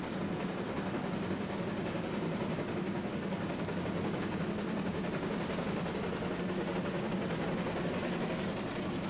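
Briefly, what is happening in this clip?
Taiwan Railway CK124, a 2-6-2T steam tank locomotive, working a passenger train: its exhaust chuffs continuously over a steady low drone.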